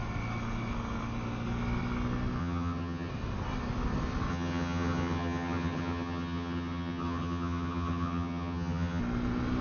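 A motor vehicle on the move: a steady engine hum at constant speed under road and wind noise.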